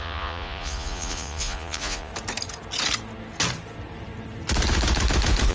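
Scattered single gunshots over a low rumble, then, about four and a half seconds in, a loud burst of rapid machine-gun fire lasting about a second.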